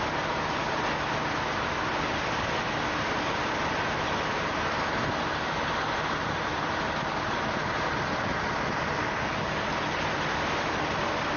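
Fire apparatus running steadily at a fire scene: a constant engine-and-pump drone with an even hiss over it.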